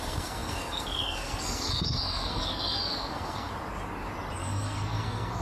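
Outdoor woodland background with birds chirping, mostly in the first half. A short low thump comes about one and a half seconds in.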